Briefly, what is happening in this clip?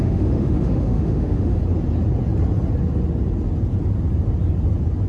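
Cabin sound of an Airbus A320's landing roll: a loud, steady rumble from the engines and the wheels on the runway, with a faint engine whine.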